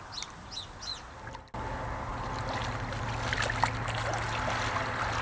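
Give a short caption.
A few short, high bird chirps.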